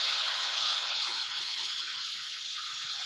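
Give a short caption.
Jalebi batter frying in a pan of hot oil as it is squeezed in: a steady sizzle.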